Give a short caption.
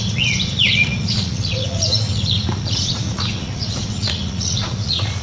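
Small songbirds chirping, many short downward-sliding notes in quick succession, over a steady low hum.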